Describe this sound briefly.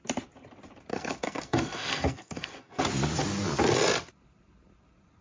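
Cardboard toy box being opened by hand.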